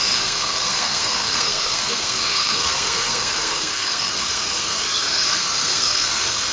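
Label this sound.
dental drill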